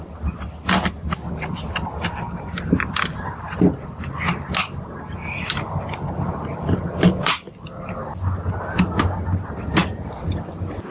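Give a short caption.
Hard plastic parts of a Sharp WQ-T281 cassette recorder's housing clicking and knocking as the cassette door assembly and a plastic bracket are handled and pressed into the case.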